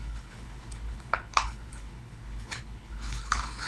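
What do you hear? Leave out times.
Plastic packaging and bubble wrap crinkling and crackling in irregular bursts as they are handled, with a few sharp clicks and taps, over a low steady hum.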